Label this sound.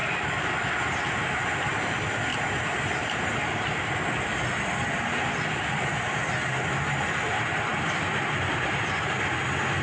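wind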